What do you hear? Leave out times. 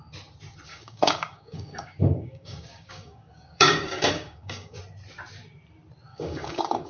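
Irregular kitchen handling sounds: ceramic bowls and a plate knocked and slid on a counter, a few sharp clatters among softer rustling, over a faint low hum.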